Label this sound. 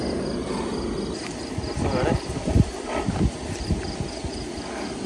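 gas torch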